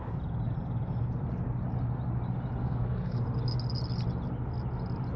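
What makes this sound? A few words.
engine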